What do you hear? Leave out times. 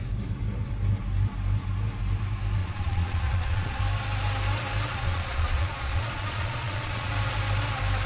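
1957 Chevrolet Bel Air's 350 small-block V8, with headers and Flowmaster dual exhaust, running at idle.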